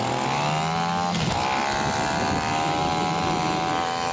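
Minibike's small engine accelerating under throttle: its pitch climbs for about a second and a half, dips briefly, then rises again and holds steady at speed.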